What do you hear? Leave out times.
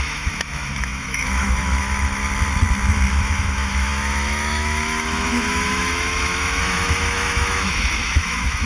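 Go-kart engine heard from on board at speed, its pitch repeatedly climbing as it revs out and dropping back.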